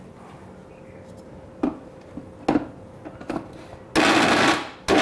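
A steel mixer-grinder jar is handled with a few light knocks, then, about four seconds in, the electric mixer grinder runs in short pulses of under a second, grinding stiff poha papad dough into a smooth, uniform mass.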